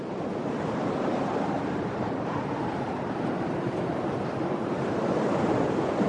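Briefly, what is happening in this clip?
Storm wind and rough sea.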